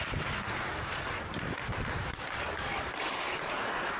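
Ice hockey skate blades scraping and carving on the ice in strides, heard close up, with a few sharp knocks.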